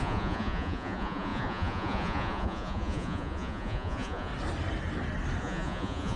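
Steady city street noise of traffic running past, the upper hiss easing off about two and a half seconds in.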